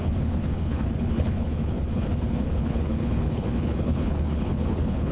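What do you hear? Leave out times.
Narrow-gauge train running steadily, a continuous low rumble with a faint steady hum and no sudden knocks or changes.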